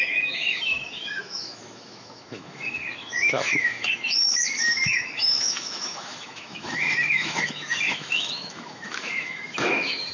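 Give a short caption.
Small birds chirping and singing in short, repeated phrases, with a few sharp clicks.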